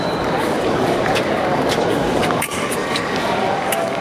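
Foil fencers' footwork and blades on a metal piste: a few sharp clicks and taps, the strongest about two and a half seconds in, over steady voices and noise of a large hall.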